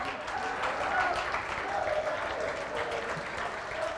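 Audience applauding steadily in a hall after a name is announced, with a few faint voices among the clapping.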